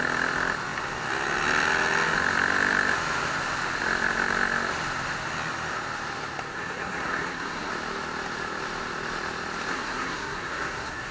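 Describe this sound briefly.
Several motorcycle engines revving up and down and riding, their pitches rising and falling over one another.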